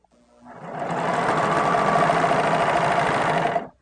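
A three-thread serger runs, stitching a rolled hem on muslin while its blade trims the fabric edge. It builds up speed over the first second, runs steadily at a fast stitch rate, then stops shortly before the end.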